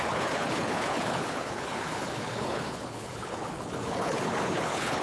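Ocean surf: waves breaking and washing up a beach. It is a steady rushing that swells and eases, loudest about a second in and again near the end.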